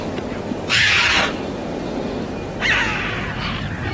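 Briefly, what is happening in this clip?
Red-billed choughs calling in flight: a long series of high, harsh screeches, some single and some in quick pairs, coming at irregular intervals.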